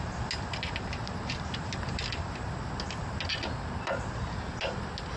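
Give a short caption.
Scattered small metallic clicks and clinks: steel screws picked up off concrete and turned by hand with a Phillips screwdriver into the joint of a metal tube, the tip ticking against the screw heads and tube.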